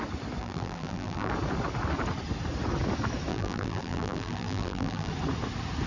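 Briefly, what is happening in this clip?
Wind rushing and buffeting over the microphone in an open 1932 Ford roadster on the move, with the car's flathead V8 running low underneath.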